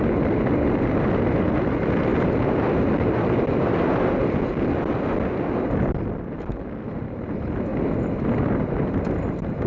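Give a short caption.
Downhill mountain bike running fast over a dirt trail covered in dry leaves: tyre roar with constant rattling knocks from the bike and wind on the microphone.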